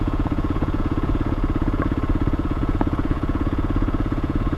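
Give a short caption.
Yamaha WR450F's single-cylinder four-stroke engine running at low revs as the bike rolls slowly.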